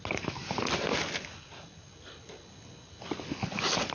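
A run of light clicks and taps as objects are handled on a desk, then a short quiet stretch and a few more small taps near the end.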